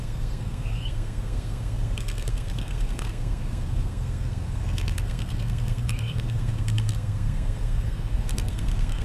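Three short bursts of quick light clicking, like typing, over a steady low rumble.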